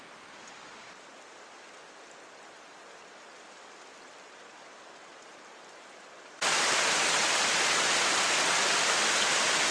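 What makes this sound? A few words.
creek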